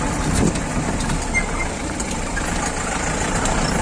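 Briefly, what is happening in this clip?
A motor vehicle driving on a rough gravel road: the engine runs under a steady din of tyre noise, with many knocks and rattles from the bumpy surface.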